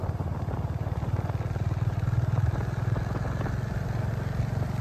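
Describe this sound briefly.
Motorcycle riding along at road speed.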